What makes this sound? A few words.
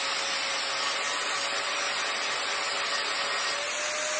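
angle grinder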